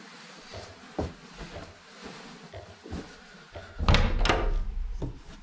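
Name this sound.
door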